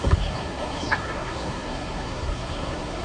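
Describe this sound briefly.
Many short bird chirps over a faint steady hum.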